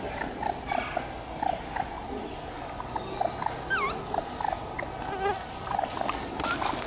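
Several baby raccoons purring: a run of short, soft trilling calls from more than one animal, overlapping and repeating every fraction of a second.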